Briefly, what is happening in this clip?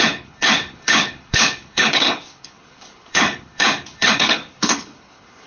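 Hand hammer striking red-hot 1084 steel on an anvil, drawing out a knife tang.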